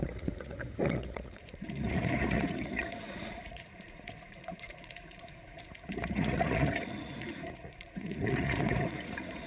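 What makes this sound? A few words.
underwater water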